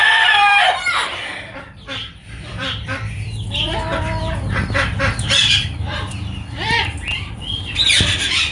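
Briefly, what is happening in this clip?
Chickens in an aviary clucking and calling, with wing flapping.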